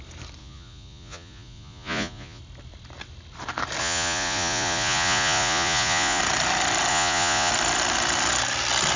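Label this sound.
electric knife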